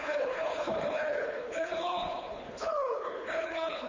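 A long drawn-out shout held on one pitch for nearly three seconds, falling away near the end. Two dull thumps come through it about one and two seconds in.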